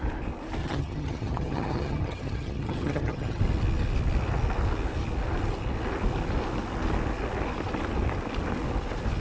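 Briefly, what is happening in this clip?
Wind buffeting the microphone of a camera riding on a mountain bike at speed down a dirt singletrack, mixed with tyre rumble over the ground and the rattle of the bike over bumps.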